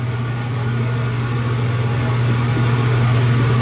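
Steady low hum with faint hiss, slowly growing louder.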